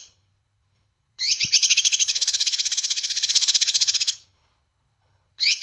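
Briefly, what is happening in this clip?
Cucak kinoi (a green leafbird) singing at full pace.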